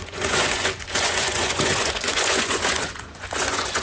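Plastic bag crinkling and rustling as it is handled, in irregular stretches with short pauses about a second in and just after three seconds.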